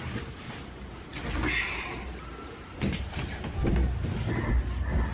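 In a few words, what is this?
handling noise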